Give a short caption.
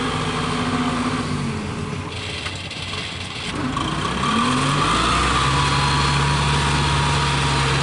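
Small engine of a tracked rice-hauling cart running under load as it hauls sacks of rice up a slope.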